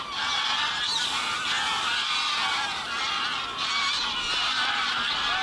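A flock of greylag geese honking, many calls overlapping without a break. The angler puts the noise down to the flock having been disturbed.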